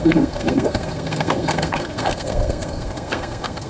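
Irregular knocks and clanks of aluminium ladders as men step down the rungs, with two short low hums near the start.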